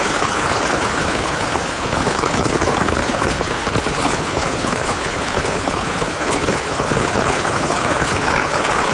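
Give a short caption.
Rain falling steadily, a dense patter of drops on surfaces.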